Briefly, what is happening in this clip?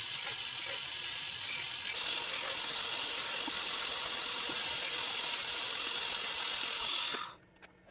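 Belt grinder running while a steel knife blade is ground freehand against the belt.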